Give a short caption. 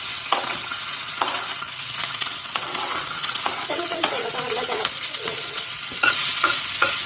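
Chopped capsicum, cabbage, beans and green chillies hitting hot oil in a kadai and sizzling loudly, stirred with a spatula that scrapes and knocks against the pan.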